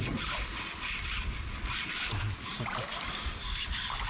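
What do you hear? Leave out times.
Canoe on a small creek.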